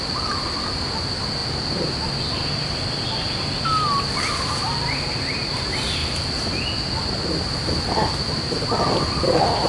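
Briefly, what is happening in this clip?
Steady high-pitched insect drone.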